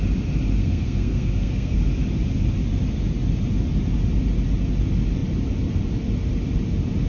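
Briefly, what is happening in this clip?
Steady low rumble of a jet airliner's cabin in flight, engine and airflow noise heard through the fuselage as the plane descends toward landing. A faint high whine comes and goes over it.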